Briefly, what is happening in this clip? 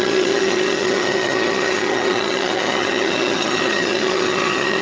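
Hoover SteamVac WidePath carpet cleaner running with a loud, steady motor whine.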